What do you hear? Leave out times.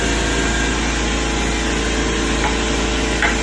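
Compressed air blowing dust and loose rust out of the inside of a 1968 Corvette's boxed frame rails: a loud, steady hiss in three long blasts that start and stop abruptly.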